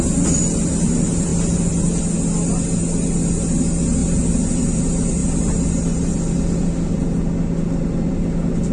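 Steady rumble of an IVECO Crossway LE bus's Cursor 9 six-cylinder diesel engine, heard from inside the bus, with a constant low hum over it.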